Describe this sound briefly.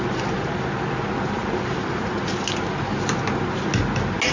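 Handling noise from an electric duck-call unit being assembled by hand: its plastic casing, cables and antenna click and rustle.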